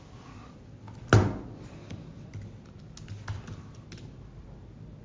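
Typing on a computer keyboard: scattered keystrokes and clicks, with one loud clack about a second in and a few more clicks around two and a half to three and a half seconds in.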